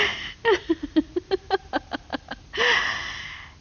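A woman laughing heartily: a quick run of about a dozen 'ha' pulses that fall in pitch, between a breathy gasp at the start and a long breathy out-breath near the end.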